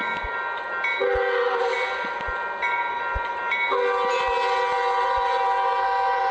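Diesel freight locomotive's air horn sounding a sustained multi-note chord that changes pitch twice, over faint low thuds about once a second.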